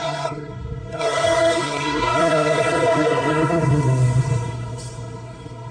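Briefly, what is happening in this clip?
Locomotive horn blowing four long blasts over the steady rumble of a passing train. The last blast slides down in pitch before it stops, as the locomotive goes past.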